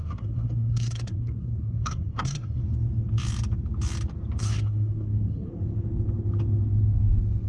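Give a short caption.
A run of sharp clicks and snaps from hands working at the headlight mounting of a truck's engine bay.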